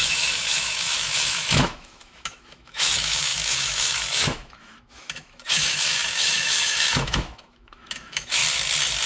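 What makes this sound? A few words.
electric ratchet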